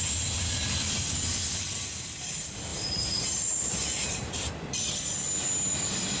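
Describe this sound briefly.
Freight cars rolling past close by, their steel wheels squealing in shrill, shifting high-pitched tones over the rumble of the train.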